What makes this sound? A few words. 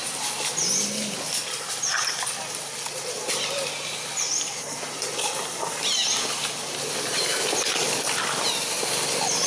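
animal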